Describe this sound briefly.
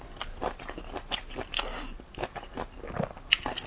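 Close-miked biting and chewing of a large blanched salted-kelp rice wrap: a steady run of small mouth clicks and crackles, broken by a few louder crunching bites spread through.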